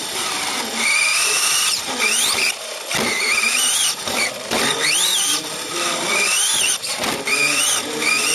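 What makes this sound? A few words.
RC car motor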